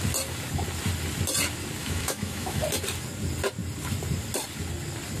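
Fiddlehead fern greens stir-frying in a wok with a steady sizzle, while a spatula scrapes and knocks against the pan about once a second.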